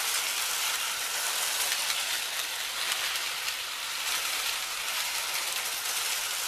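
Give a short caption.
Lionel 675 toy steam locomotive and passenger cars running around a loop of three-rail tinplate track: a steady metallic rattle and clatter of wheels on rail and the locomotive's motor gearing.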